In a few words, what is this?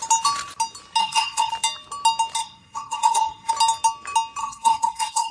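cowbell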